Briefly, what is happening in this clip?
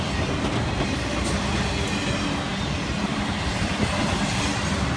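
Intermodal freight cars of a Florida East Coast Railway train, loaded with double-stack containers and truck trailers, rolling past close by: a steady loud rumble of steel wheels on rail. A faint wavering high wheel squeal runs under it, and there are occasional sharp clicks.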